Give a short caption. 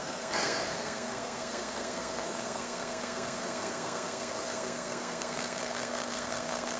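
Fiber laser marking machine deep-engraving an aluminium plate: a steady noise over a steady machine hum while the beam works the metal, broken by a handful of short sharp cracks.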